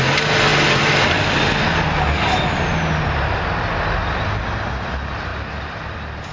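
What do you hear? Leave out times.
Super farm class pulling tractor's engine heard from on board.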